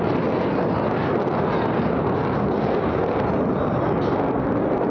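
A formation of F/A-18 Super Hornet jets flying past, their engines making a steady, even jet noise.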